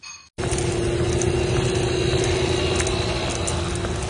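A sudden cut about half a second in to steady outdoor street noise: a low rumble like road traffic, with a faint steady hum over it.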